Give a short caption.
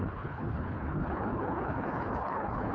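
Steady, loud wind rush on the microphone of a camera riding on a bicycle.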